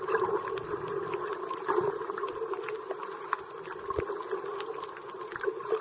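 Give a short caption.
Underwater sound picked up by a submerged camera.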